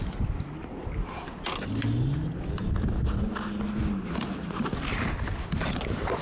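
Wind buffeting the microphone over water lapping around a wading angler, with sharp knocks and clicks from handling the fly rod. About two seconds in, a low hum rises in pitch, holds steady for a couple of seconds, then drops away.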